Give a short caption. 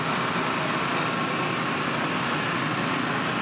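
Busy street-market background: a steady motor-like drone under people's chatter.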